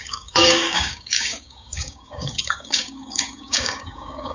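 Pork-bone broth dripping and splashing in a pot of mustard greens: about half a dozen separate, irregular splashes and drips.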